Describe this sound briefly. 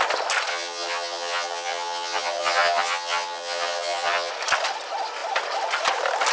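Bowling alley clatter: a dense, rapid run of clicks and knocks from pins and balls, thin and with no low rumble.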